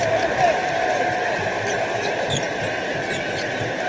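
A basketball being dribbled on a hardwood court over steady arena crowd noise, with a few brief high sneaker squeaks.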